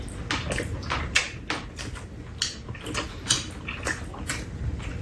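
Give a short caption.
Mukbang eating sounds: metal spoons clicking and scraping against soup bowls, with wet sounds of chewing and sipping soup.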